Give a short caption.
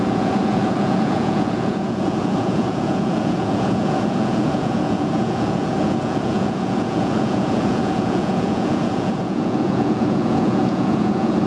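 Steady in-cabin drone of a Boeing 747-400 in flight, heard from a seat over the wing: its General Electric CF6-80C2 turbofans and the airflow along the fuselage, with a constant mid-pitched hum held above the roar.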